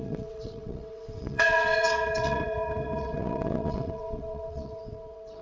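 Orthodox church bell struck with its clapper about one and a half seconds in, a bright chord of ringing tones that fades slowly over the next few seconds, over the hum of an earlier stroke still sounding. Wind rumbles on the microphone throughout.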